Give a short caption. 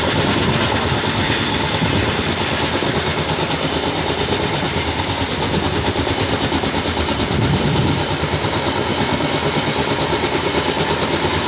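Steady engine drone with a fast, regular pulse, swelling briefly a few times.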